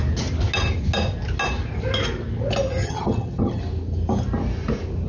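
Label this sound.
spoon and bowl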